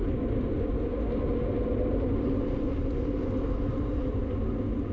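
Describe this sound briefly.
Steady low rumble of wind and rolling noise from riding an electric bicycle, with no single event standing out.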